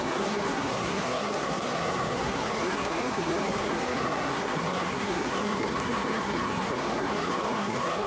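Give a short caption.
Steady drone of ship engines, a constant low hum with a steady higher whine over it.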